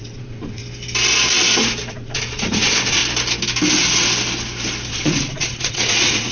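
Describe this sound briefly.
Hundreds of small glass Christmas light bulbs, plastic bases removed, poured from a glass jar and clinking and clattering as they pile up on the microwave turntable. A few isolated clicks come first.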